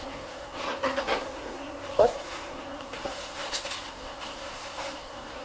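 A handful of short, light clicks and knocks at irregular intervals over faint room tone, the loudest about two seconds in.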